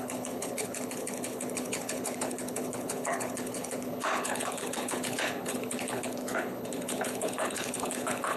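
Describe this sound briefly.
A utensil beating an egg and cream mixture in a glass bowl: rapid, even clicking as it strikes the glass.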